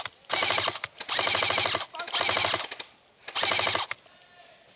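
Airsoft gun firing five short full-auto bursts in quick succession over about four seconds, each a rapid, even rattle of shots, then stopping.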